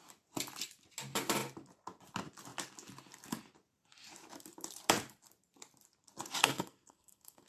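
Cardboard box being opened: a box cutter slitting packing tape, then tape and clear plastic wrap crinkling and tearing as the taped flap is peeled back, in an irregular run of crackles and rips with two sharper snaps in the second half.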